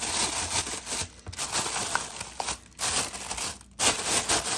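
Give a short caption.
Soft, wet squishing of hands kneading dough in an enamel bowl.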